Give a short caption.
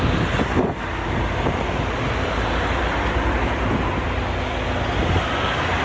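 Steady low engine and road rumble with wind noise, heard from aboard a moving vehicle as it drives along a road.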